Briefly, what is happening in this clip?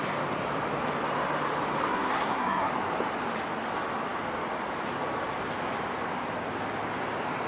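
Steady city street traffic noise: a continuous wash of passing cars that swells a little now and then.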